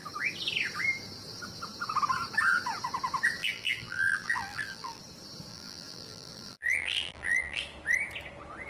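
White-rumped shama singing: a run of varied, rich whistled phrases over a steady high hiss. After an abrupt cut about two-thirds of the way through, four separate rising whistled notes follow.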